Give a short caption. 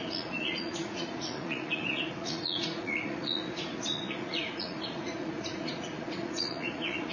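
Female white-eye (pleci) singing.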